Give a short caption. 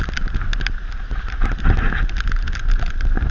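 River current rushing and splashing right at the microphone, with many small irregular ticks of water, over a steady low rumble of wind buffeting the microphone.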